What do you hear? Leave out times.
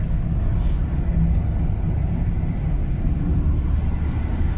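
BMW E36 under way, heard onboard: a low engine drone and road rumble.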